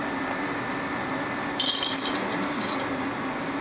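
A kitten batting a cat toy ball, which gives a high-pitched rattle for about a second starting near two seconds in.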